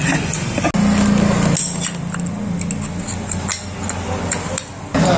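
Workshop background: a steady low hum with scattered sharp clicks and taps.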